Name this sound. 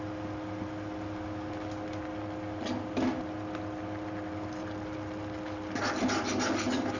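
frying pan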